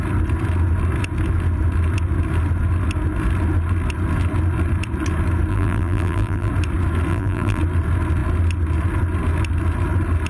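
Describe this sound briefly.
Steady loud rumble of wind and road vibration from a moving bicycle, picked up by a GoPro Hero 2 mounted on the seat post, with frequent small clicks and knocks throughout.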